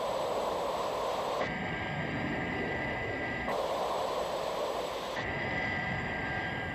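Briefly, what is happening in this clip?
Jet roar of Thunderbird 2 in flight, a loud hiss that shifts in colour a few times and carries a steady high whine in places.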